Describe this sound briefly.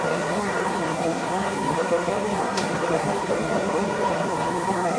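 Steady drone of jet engines and rushing air in flight, heard from aboard an aircraft, with a steady whine on top.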